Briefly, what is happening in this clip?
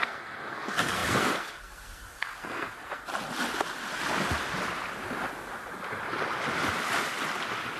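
Small waves washing onto a sandy beach in repeated swells, with gusts of wind buffeting the microphone.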